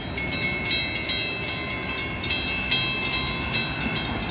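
Several mechanical railroad crossing bells ringing at once, a rapid, uneven clatter of strikes over a steady low rumble, still sounding as the crossing gates rise after the train has cleared.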